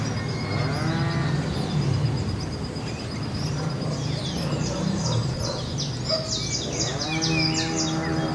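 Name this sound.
cattle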